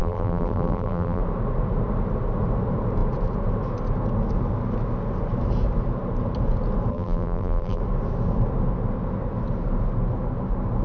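Steady low rumble inside the cabin of a 2013 Audi Q3 2.0 TDI diesel being driven at speed: tyre, road and engine noise with no change in pace.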